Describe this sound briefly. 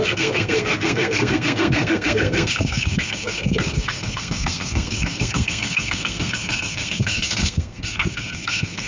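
Hand file rasping back and forth over a wooden racket handle in quick, steady strokes.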